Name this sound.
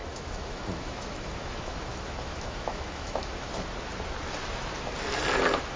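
rain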